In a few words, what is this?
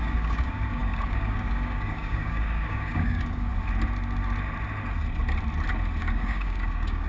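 4x4 engine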